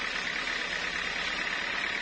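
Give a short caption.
Band sawmill blade cutting lengthwise through a large block of teak, a steady machine whine with a strong high hiss.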